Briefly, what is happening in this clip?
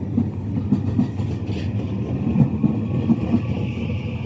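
JR Kyushu 821 series electric train running into a station, with a low rumble and wheel clicks over rail joints.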